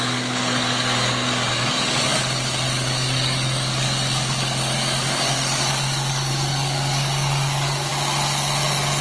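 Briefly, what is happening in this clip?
Red International Harvester Farmall pulling tractor's diesel engine running hard under load as it drags a weight-transfer sled, with a steady high whine over the engine note.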